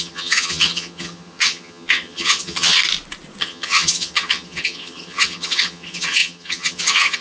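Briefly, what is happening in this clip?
A snap-off utility knife blade shaving and cutting a bar of dry soap: quick, irregular, crisp crunching scrapes as curls and flakes break off.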